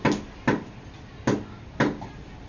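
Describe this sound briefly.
Heavy cleaver chopping goat meat and rib bone on a round wooden log chopping block.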